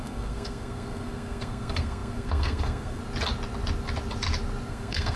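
Typing on a computer keyboard: light key clicks in short, uneven runs with pauses between them.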